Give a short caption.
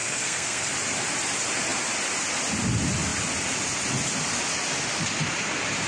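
Heavy downpour of rain and hail falling in a loud, steady hiss.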